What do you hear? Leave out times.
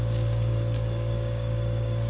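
Small metal key charms clinking lightly a few times as fingers sift through a handful of them in the palm, over a steady low hum.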